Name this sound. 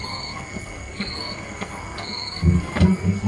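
cricket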